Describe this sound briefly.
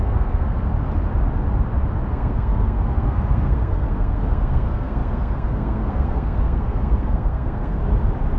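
Steady city street ambience: an unbroken rumble, heaviest in the low end, with no single event standing out.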